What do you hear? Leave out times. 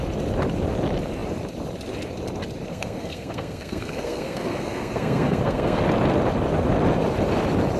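Mountain bike descending a dirt trail at speed.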